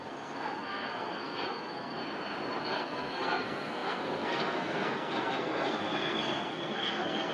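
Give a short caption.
Twin Pratt & Whitney Canada PW545 turbofans of a Cessna Citation XLS+ business jet at takeoff power, starting faint and distant on the takeoff roll and growing louder as the jet lifts off and climbs past. A high engine whine falls steadily in pitch as it goes by.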